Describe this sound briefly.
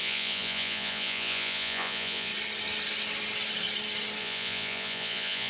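Electric wood lathe running with a steady motor hum while a hand turning tool cuts into a large spinning wooden blank, giving a continuous hiss and scrape from the wood.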